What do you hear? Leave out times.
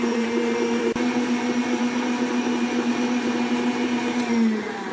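Stand mixer's motor running at high speed, its wire whisk beating eggs and sugar into a foam for a sponge-style base, a steady whine.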